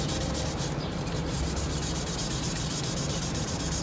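Wet sandpaper rubbed by hand over a Mitsubishi Lancer Evolution X's plastic headlight lens in quick, even back-and-forth strokes, several a second. This is the wet-sanding stage of a headlight restoration, taking off the yellowed, oxidised surface.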